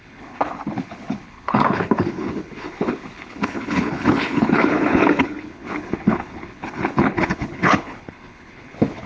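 Cardboard boxes being handled and shuffled, with rustling scrapes of cardboard and a few sharp clicks and taps as small model-train parts are moved about in a box. The longest stretch of scraping comes near the middle, and the taps bunch near the end.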